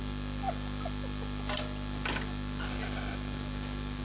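Steady electrical hum and a high whine, with a sharp click a little under two seconds in and a fainter click about half a second later.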